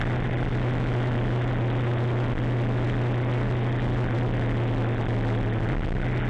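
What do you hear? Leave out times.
2016 Kawasaki ZX-10R's inline-four engine through a de-catted aftermarket exhaust, running at steady cruising revs under a hiss of wet road and rain.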